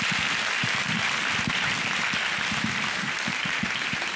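Audience applauding, steady at first and easing slightly towards the end.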